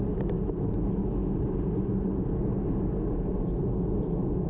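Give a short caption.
Steady low rumble of wind and road noise on the microphone of an action camera mounted on a road bike climbing at speed.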